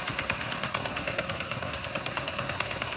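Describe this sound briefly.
Old farm tractor's engine running steadily under plowing load, a fast even chug at a constant level.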